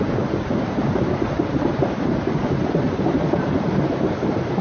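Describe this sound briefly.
Storm-swollen creek running fast: a steady, low rushing of floodwater, with no separate claps or strikes.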